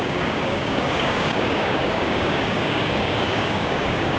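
Steady wash of ocean surf, with some wind.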